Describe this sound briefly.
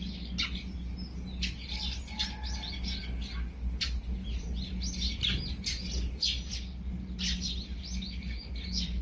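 Small songbirds chirping and twittering in quick, overlapping short calls.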